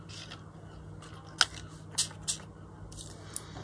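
Hands working on paper craft tags at a cutting mat: a few short, sharp clicks and brief hisses spread through the second half, over a faint steady hum.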